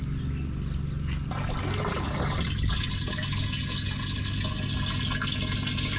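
Water running from a hose into the mouth of a plastic jerrycan as it is filled, a steady splashing pour that starts about one and a half seconds in, over a steady low hum.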